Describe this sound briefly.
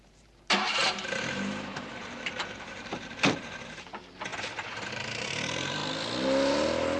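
A car door shuts with a thump.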